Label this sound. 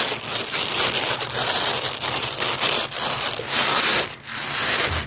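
plastic bag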